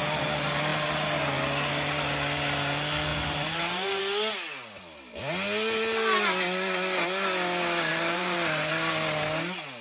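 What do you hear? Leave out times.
Two-stroke petrol power saw running at high revs as it cuts into a front door.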